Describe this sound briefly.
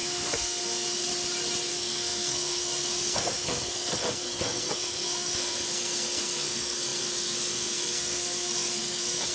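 Dust-collection hose sucking air with a steady hiss, under the steady whine of a flex-shaft rotary carving tool grinding wood.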